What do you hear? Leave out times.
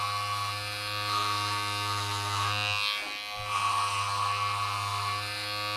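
Hand-held electric rug carving clipper buzzing steadily as it trims and sculpts the tufted yarn pile.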